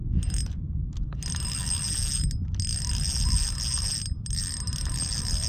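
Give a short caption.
Fishing reel drag buzzing in several high-pitched runs, with short breaks between them, as a hooked fish pulls line off the reel. A low rumble runs underneath throughout.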